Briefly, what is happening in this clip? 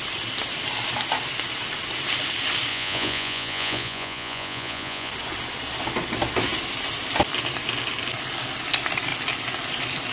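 Ground beef with diced tomato frying in a pan, a steady loud sizzle with stirring scrapes and clicks.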